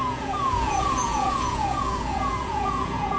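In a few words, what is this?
siren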